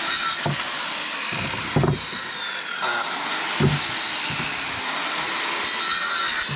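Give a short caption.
Corded circular saw cutting through moose ribs, meat and bone. Its motor whine falls and rises in pitch as the blade bites.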